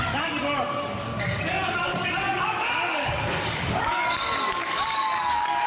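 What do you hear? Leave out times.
Handball match play in a large echoing sports hall: a handball bouncing on the court floor with sharp knocks, athletic shoes squeaking on the floor, and players' voices.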